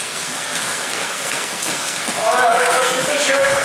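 Many bare feet running on a padded gym mat: a quick, uneven patter of footfalls from a group jogging a warm-up lap. A voice calls out over it from a little past halfway.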